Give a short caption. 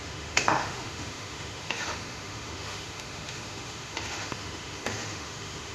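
Wooden spatula stirring shrimp through a creamy sauce in a stone-coated wok, with a handful of short knocks and scrapes against the pan.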